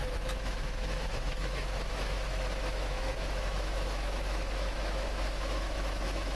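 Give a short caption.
Engine and road noise inside the cab of a moving coach van: a steady drone over a heavy low rumble.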